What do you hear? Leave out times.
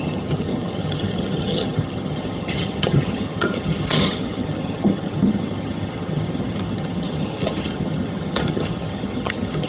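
Knife trimming raw flatfish fillets on a plastic cutting board, with scattered sharp knocks and taps of the blade and board.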